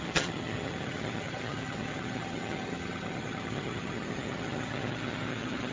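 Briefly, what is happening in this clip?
Mini excavator's diesel engine idling steadily, freshly restarted after an engine oil and oil filter change and left running so the new oil circulates.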